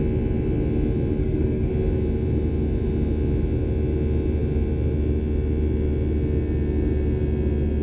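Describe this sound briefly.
Boeing 737-800's CFM56-7B turbofan engines running steadily at climb power after takeoff, heard from inside the cabin beside the engine. A low rumble with several steady humming tones over it.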